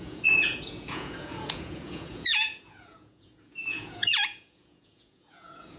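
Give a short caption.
Alexandrine parakeets calling.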